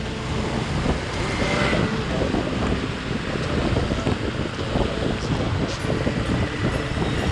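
Wind buffeting the microphone of a camera on a moving motorbike, over the bike's engine and the hiss of tyres and traffic on a wet road.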